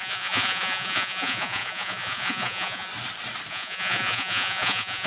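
Raw chicken pieces sizzling in hot oil with fried onions in a kadhai, while a wooden spatula scrapes and turns them against the pan in irregular strokes.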